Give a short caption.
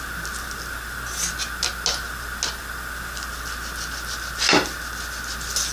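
Knife slicing raw beef thin on a plastic cutting board: irregular taps and clicks of the blade on the board.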